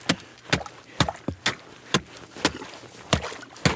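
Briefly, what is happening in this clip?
Hatchet chopping into frozen pond ice.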